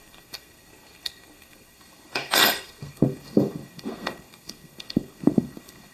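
Light clicks and knocks of small parts being handled and set down on a wooden workbench while the stepper motor and plastic Z-axis housing of a 3018 CNC router are taken apart. A few faint ticks at first, then a cluster of sharper clinks and knocks about two and a half seconds in.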